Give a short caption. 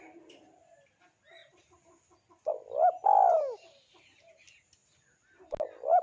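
Male spotted dove cooing its territorial call to a rival.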